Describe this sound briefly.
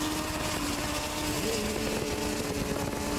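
Sport-bike engines running at steady high revs, their pitch dipping and rising a little now and then, over wind and road noise at highway speed.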